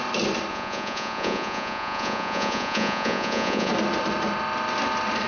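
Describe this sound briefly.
A hydraulic press crushing a lattice of thin rods, which crack and snap irregularly as they break under the rising load, over the steady hum of the press.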